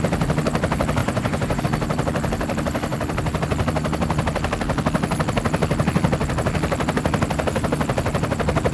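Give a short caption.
Multirotor camera drone's motors and propellers buzzing steadily in flight, a dense rapid drone with a constant pitch.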